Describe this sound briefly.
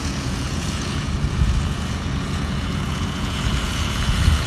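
Homemade gas-powered RC car's small engine running as the car drives laps.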